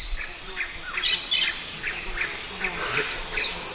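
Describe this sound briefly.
Rainforest insect chorus, a steady high-pitched drone, with scattered short bird chirps.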